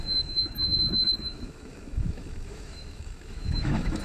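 Mountain bike hydraulic disc brakes squealing, a high steady whine for the first second and a half and again briefly near the end, over the rumble of tyres on a dirt trail. The rider takes it for worn or contaminated discs and pads: cleaning them with benzine has not cured it, and he thinks they need replacing.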